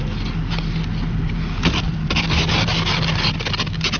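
Frost being scraped off a car windshield with the end of a can, in repeated scratchy strokes that are thickest in the second half. A car engine hums steadily underneath.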